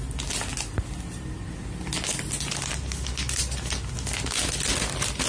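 Clear plastic packaging bag crinkling and rustling as hands work it open, in irregular crackles that get busier from about two seconds in.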